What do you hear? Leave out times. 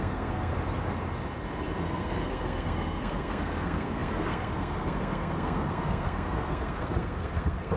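Melbourne electric trams passing close on street track, steel wheels clacking over rail joints and crossings.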